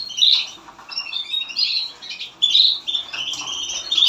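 Caged finches calling in short, high chirps: a loud one about half a second in, a run of them through the middle, and another loud burst a little before three seconds.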